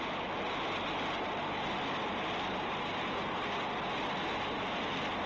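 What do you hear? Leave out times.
Massey Ferguson 178 tractor's four-cylinder diesel engine running steadily at working revs, together with the PTO-driven SIP Šempeter corn harvester it pulls, cutting and feeding corn stalks. The sound is loud and close and does not change.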